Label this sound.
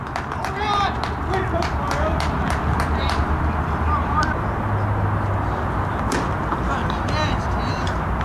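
shouting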